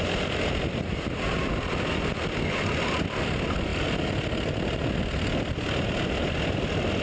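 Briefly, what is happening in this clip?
Rental go-kart engine running at racing speed, heard from on board, its note rising and falling through the corners, with wind rushing over the camera microphone.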